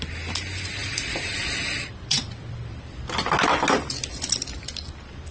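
Diecast toy cars and a clear plastic packaging tray being handled. A soft rustle and a single click come first, then a short burst of plastic clattering about three seconds in as a car is picked out of the tray, and one more click near the end.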